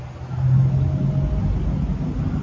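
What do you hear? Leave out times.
Road traffic.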